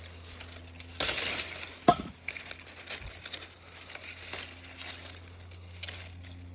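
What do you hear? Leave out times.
Rustling of wet loquat leaves and branches being handled, in repeated stretches.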